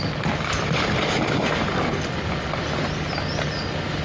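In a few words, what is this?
footsteps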